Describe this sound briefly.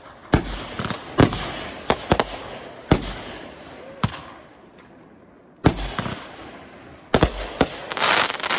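Fireworks bursting overhead at close range.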